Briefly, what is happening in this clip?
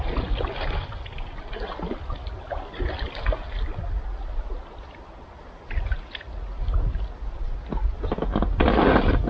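Kayak paddle strokes: a double-bladed paddle dipping and pulling through lake water.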